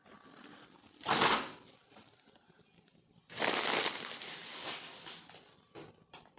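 Rustling and handling noise on a phone's microphone as fabric rubs against it: a short rustle about a second in, then a longer, louder one about three and a half seconds in that fades over a second or two, followed by a few faint clicks.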